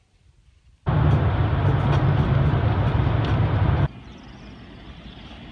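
Road and engine noise heard from inside a moving Toyota car: a loud, steady rush with a deep rumble. It starts suddenly about a second in, after near silence, and cuts off about four seconds in to a much quieter, steady outdoor background.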